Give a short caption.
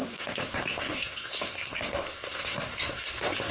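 Onions and garlic sizzling and crackling in hot oil in an electric skillet, as raw prawns are tipped into the pan and stirred in with a spatula.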